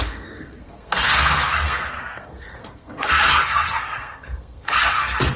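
Toy remote-control car whirring as it is driven in three short bursts, each starting suddenly and trailing off.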